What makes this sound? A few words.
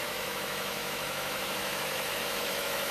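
tractor engine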